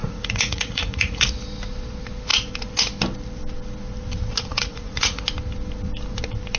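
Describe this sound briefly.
Irregular sharp clicks and taps of a clear plastic fidget spinner case being pressed and squeezed together by hand around its circuit board, a tight fit. A faint steady hum runs underneath.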